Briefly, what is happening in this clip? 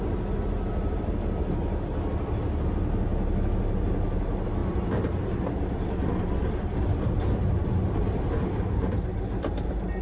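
Hino Profia tractor unit's diesel engine running at low speed with road rumble, heard inside the cab.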